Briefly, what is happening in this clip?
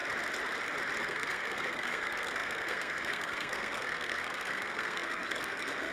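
Sustained applause from a large standing audience in a full legislative chamber, greeting an arriving dignitary; it holds steady throughout, with faint voices under it.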